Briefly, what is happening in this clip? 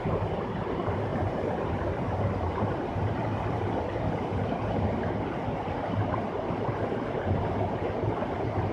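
Small waterfall cascading over rock ledges into a pool: a steady rush of falling and splashing water.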